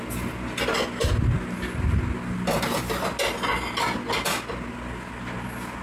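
A string of sharp clinks and knocks of kitchenware being handled, bunched between about one and four and a half seconds in, with a couple of low thumps, over a faint steady low hum.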